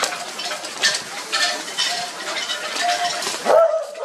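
Australian Cattle Dog puppies giving short, high whines among scuffling clicks, with one louder yelp about three and a half seconds in.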